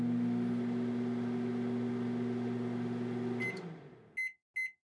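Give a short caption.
Microwave oven: short keypad beeps as it starts.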